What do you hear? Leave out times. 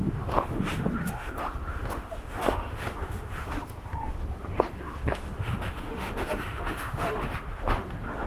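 Outdoor street sound on a walk along a dirt road: footsteps crunching on the ground.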